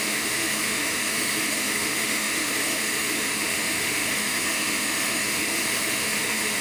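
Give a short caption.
Panasonic countertop blender blending an iced mango smoothie.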